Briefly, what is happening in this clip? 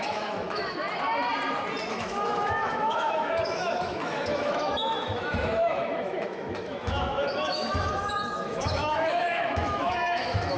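Spectators chattering close by in a reverberant sports hall, over a basketball being dribbled on the wooden court.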